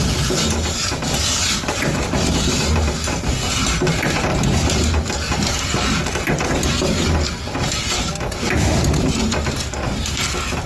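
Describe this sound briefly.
Steel wire being wound into a spiral coil on a hand-turned pipe mandrel in a wooden stand: continuous scraping and creaking with many irregular clicks and knocks.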